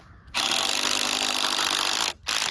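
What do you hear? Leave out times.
Cordless drill driving screws into a wooden frame.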